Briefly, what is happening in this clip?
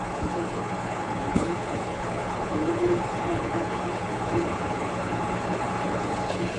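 Steady background room tone: an even low hum with a faint hiss and a thin steady tone, broken by faint, brief, indistinct blips.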